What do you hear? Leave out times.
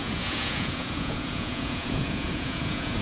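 Saddle-tank steam locomotive standing with steam up, giving off a steady hiss of steam.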